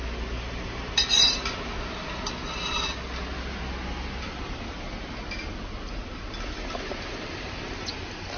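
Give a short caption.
Chopped green onions sizzling in hot oil in a mini cast-iron gamasot pot.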